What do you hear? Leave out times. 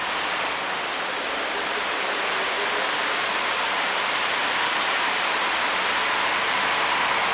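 Distant road traffic: a steady hiss of passing cars that grows gradually louder.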